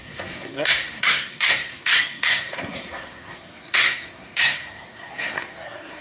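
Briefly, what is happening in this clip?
A hammer strikes the back of a long knife to drive it through a whole fish on a wooden chopping block, cutting it into steaks. The sharp knocks come in runs.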